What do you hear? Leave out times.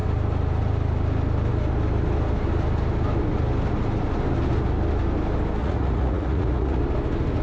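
Ride-on compaction roller's engine running steadily as the roller drives, a loud, even low rumble. The drum vibration stays switched on, which the operator suspects is a fault in the vibration button.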